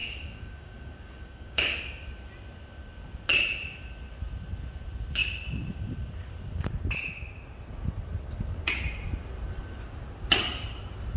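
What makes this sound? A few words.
hand slap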